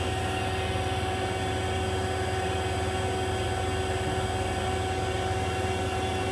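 Fieldpiece refrigeration vacuum pump running steadily, pulling a vacuum on the refrigeration system: a constant mechanical hum with a few steady tones over an even noise.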